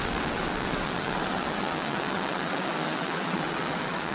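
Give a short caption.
Steady rush of water pouring over a river weir.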